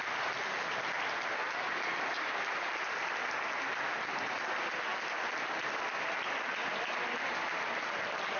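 Audience applauding steadily, a dense patter of many hands clapping with no let-up.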